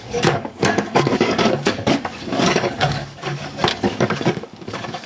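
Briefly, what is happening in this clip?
Irregular clicks, knocks and scraping of hard plastic being worked by hand: a plastic clamp and the wiring connectors on a car's in-tank fuel pump module being pried and wiggled loose.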